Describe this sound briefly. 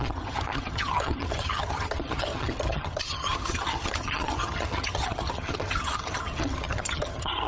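Close-miked crunching and cracking of frozen basil-seed ice being bitten and chewed: a dense, unbroken run of sharp crackles and crunches.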